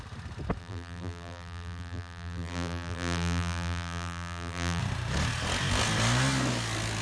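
Kawasaki Bayou KLF400 ATV's single-cylinder four-stroke engine idling with a fast, pulsing beat, then revving up and down hard from about two and a half seconds in. A loud rushing noise runs over the revs until it drops back near the end.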